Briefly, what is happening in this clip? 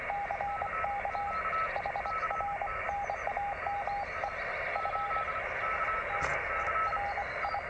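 Morse code (CW) received through an HF transceiver's speaker: a steady pitched tone keyed on and off in dots and dashes over a constant hiss of band noise.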